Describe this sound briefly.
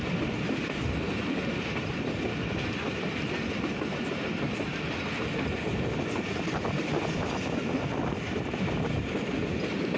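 Passenger train running at speed, heard from beside an open coach window: a steady rumble of wheels on the rails with occasional clicks over rail joints.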